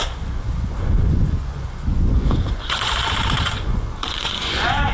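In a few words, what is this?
airsoft gun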